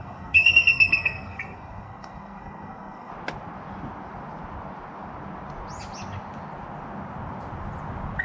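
Bald eagle calling: high, thin chattering notes in two quick runs at the start, then a series of about six sharp piping notes near the end.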